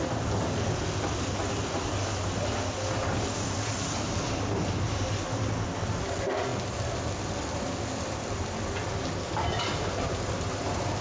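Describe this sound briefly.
Rice and vegetables frying in a cast-iron pan over a gas flame: a steady sizzle with short scrapes of a spatula stirring.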